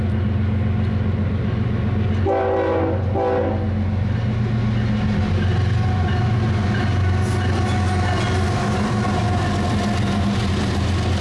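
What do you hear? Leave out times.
BNSF freight train's diesel locomotives running steadily as the train approaches and passes.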